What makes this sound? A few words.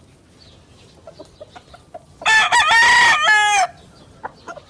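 rooster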